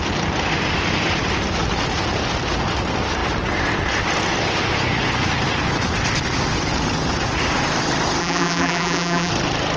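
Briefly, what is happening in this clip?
A racing kart's engine running steadily while under way, mixed with a constant rush of noise and no pauses.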